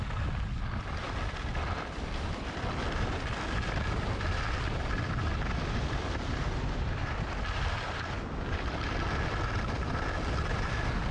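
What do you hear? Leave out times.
Wind buffeting a body-worn camera's microphone while skiing downhill, with the skis hissing and scraping over groomed snow.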